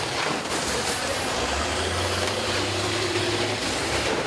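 School bus engines running as the derby buses shove against one another, over a constant dense din. One low, steady engine note stands out in the middle for about two seconds.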